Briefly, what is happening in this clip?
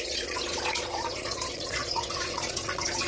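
Steady trickling and bubbling of water in a goldfish tub, with a faint steady hum beneath it.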